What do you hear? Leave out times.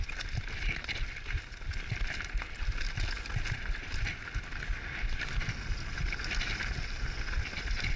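Mountain bike descending a rough dirt trail at speed: a steady rumble from the tyres and vibration, with frequent rattles and knocks as the bike bumps over rocks and roots.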